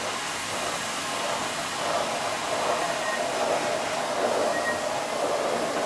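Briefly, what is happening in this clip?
Narrow-gauge railway carriage wheels squealing with one steady high tone as the train moves slowly along the platform.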